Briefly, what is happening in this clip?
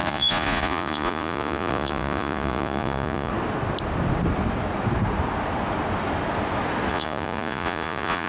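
Cars passing on the road over steady traffic noise, three slow swells as they go by.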